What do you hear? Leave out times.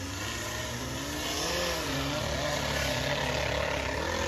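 Off-road 4x4 racing truck's engine revving hard.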